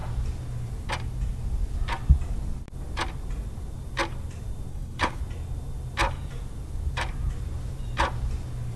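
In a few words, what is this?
clock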